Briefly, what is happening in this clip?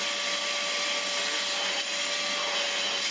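Vacuum cleaner running steadily with a constant whine, its hose held at a cordless drill bit to suck up the drilling swarf from engine-mount holes.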